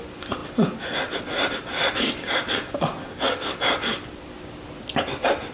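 A man panting hard through an open mouth from the burn of the Paqui One Chip, an extremely hot chili-pepper chip, in quick, uneven breaths. Near the end come several short moans, each falling in pitch.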